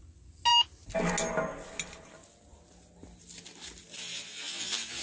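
Metal detector giving one short beep over a buried target a little under a second in, followed by a longer burst of rustling, scraping noise and then a faint hiss.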